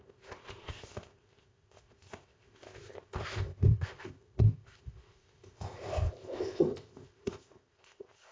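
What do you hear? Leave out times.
Paperback manga volume handled in the hands: pages riffled and turned, with the cover and paper rustling in short, irregular spells.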